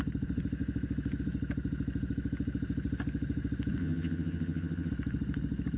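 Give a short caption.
2008 Kawasaki KLR 650's single-cylinder engine running while riding a dirt road, with road and wind noise.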